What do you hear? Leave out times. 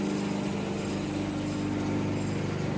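Machinery of a wood pellet production line running steadily: an even motor-driven drone that holds at one pitch and level throughout.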